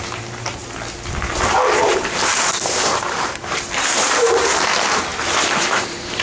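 Small loose gravel crunching and rattling in a run of short, irregular scrapes as a baby's hands and legs shift through it.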